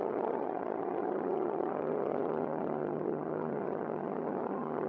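John Deere tractor engine running hard under load as it churns through deep mud, with a steady droning tone.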